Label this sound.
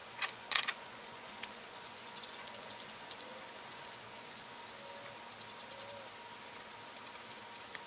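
marker pen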